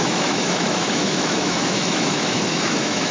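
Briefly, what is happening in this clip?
Heidelberg GTO 52 five-colour sheetfed offset press running.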